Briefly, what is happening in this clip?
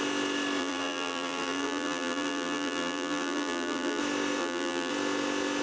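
Unimat 1 mini lathe motor running at speed with a steady hum and whine while a sanding block is rubbed on the face of the spinning Delrin rod.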